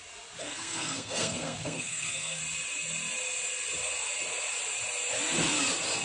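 A handheld power tool motor running steadily for several seconds, a whine over a high hiss, starting about half a second in.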